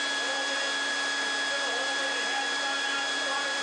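Leaf blower running steadily at full power, its air blasting out of the nozzle tube against a stretched fabric panel: a loud, steady rush of air with a high motor whine.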